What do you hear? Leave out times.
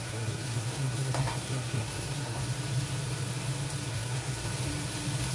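Cubed chicken, potatoes and carrots sizzling as they fry in a wok, over a steady low hum.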